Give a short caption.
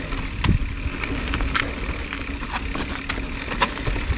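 Mountain bike riding down a dirt trail: a steady rumble of tyres on packed dirt and wind on the microphone, with a few sharp knocks from bumps.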